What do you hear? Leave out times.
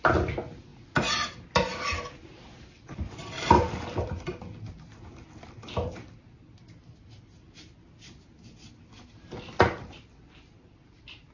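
Kitchen knife knocking on a cutting board in irregular single cuts as chillies and green onions are sliced, mixed with the clatter of handling the knife and a blender jar.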